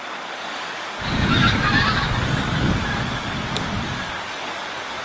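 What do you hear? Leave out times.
A flock of geese honking as it flies over.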